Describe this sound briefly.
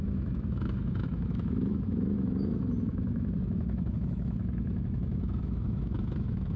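ATV engine running on the trail.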